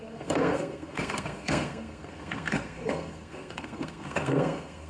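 Plastic casing of an Epson L3210 printer clicking and knocking as it is handled and fitted back together, about seven sharp, irregular clicks, the loudest about half a second and just under two seconds in.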